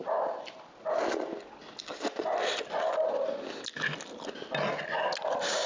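Close-miked eating sounds: wet mouth smacking and slurping of a soupy dumpling dish in irregular bursts, with a ceramic spoon clinking in the bowl about four seconds in.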